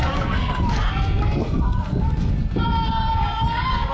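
Overlapping shouts and calls from youth baseball players and spectators around the field, with one long held call starting a little under three seconds in.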